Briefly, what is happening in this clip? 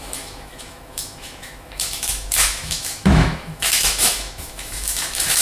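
Foil wrapper of a trading-card pack crinkling in the hands as it is handled, in short irregular rustles.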